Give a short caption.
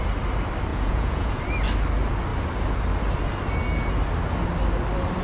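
Steady low rumble and noise of the ferry's engines and machinery as the ship lies at the quay.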